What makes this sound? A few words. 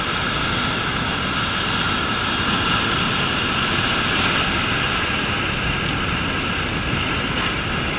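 surf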